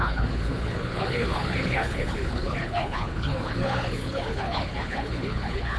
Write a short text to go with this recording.
In the square of the temple, Traffic sound, Chatting between the vendors and the people